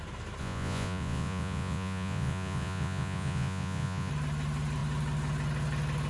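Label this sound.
tractor engine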